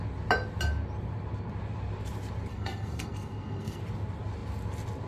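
A sharp clink of crockery about half a second in, ringing briefly, followed at once by a lighter clink and a soft thump. A few faint taps and clicks come around two to three seconds in as dishes are handled on the plate.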